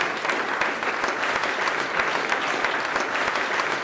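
Crowd applauding: many hands clapping at once in a dense, steady patter.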